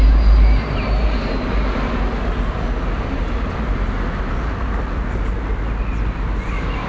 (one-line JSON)
{"title": "Wilmersdorf, Berlin, Deutschland - lehniner platz", "date": "2016-04-17 19:30:00", "latitude": "52.50", "longitude": "13.30", "altitude": "40", "timezone": "Europe/Berlin"}